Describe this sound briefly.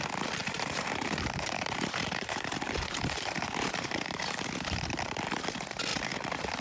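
Ice skate blades gliding and scraping over rough natural lake ice, a steady crackly hiss full of small clicks.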